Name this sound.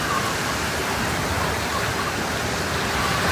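waves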